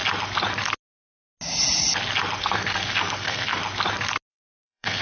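Wet eating sounds, chewing and slurping with many small clicks, stopping dead twice for about half a second each. A short loud hiss comes just after the first gap.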